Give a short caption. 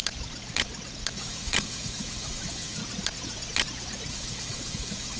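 Computer mouse button clicking.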